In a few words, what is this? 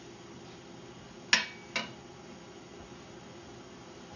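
spoon and pan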